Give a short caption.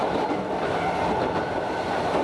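Kintetsu Utsube Line narrow-gauge electric train running, heard from inside the cab: its nose-suspended traction motors and gears whine.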